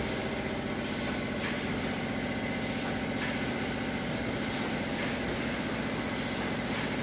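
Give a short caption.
Automatic snack pouch packing line running: a steady mechanical hum with frequent sharp clicks and clatter of the machinery and falling snacks.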